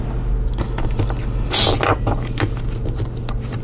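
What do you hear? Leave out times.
Irregular clicks and knocks of small hard parts being handled as batteries are fitted into a battery holder, over a steady low hum.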